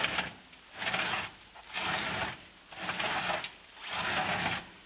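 A tarp being pulled in repeated hand-over-hand tugs, about once a second. Each tug is a short scraping rush as the tarp and the large rock resting on it slide across the flatbed trailer toward its edge.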